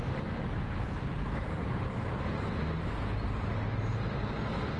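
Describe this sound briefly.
Heavy diesel lorries and cars passing close by in slow, steady road traffic. Their engines run low and continuously, and the engine tones change now and then as one truck after another goes past.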